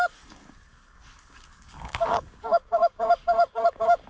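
Goose honks: two quick honks, a longer one about two seconds in, then a rapid run of six short clucking honks at about four a second.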